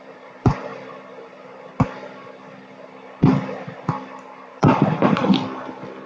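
Irregular taps and knocks of hands working a computer, about a dozen, with a quick run of them about four and a half seconds in, over a faint steady hum.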